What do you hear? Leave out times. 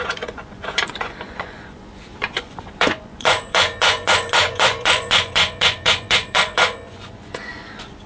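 A screwdriver tapping rapidly on the metal deck of a BSR UA15SS record changer.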